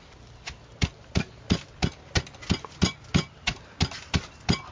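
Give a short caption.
Wooden pestle pounding fresh chilies and salt in a deep wooden mortar, grinding them into a chili sauce paste. A couple of strokes, a short pause.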